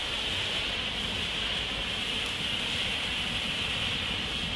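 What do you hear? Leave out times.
Two handheld Jorge blue bengal flares burning with a steady, loud hiss of spraying sparks.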